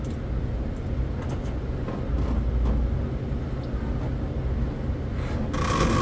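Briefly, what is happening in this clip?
RIDGID K-50 sectional drain-cleaning machine running, its electric motor humming steadily as the spinning cable works in a plugged drain line.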